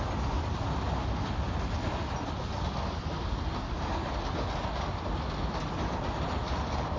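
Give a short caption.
Goods train of covered box wagons rolling past close by: a steady rumble and rattle of the wagons' wheels on the rails, with no change in level.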